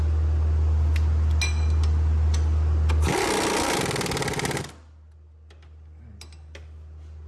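Power impact tool hammering rapidly in one loud burst of about a second and a half, a little past the middle. Before it a steady low hum stops as the tool starts, and a few light clicks follow.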